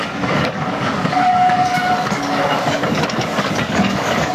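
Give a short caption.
An industrial saddle-tank steam locomotive working a passenger train past at close range.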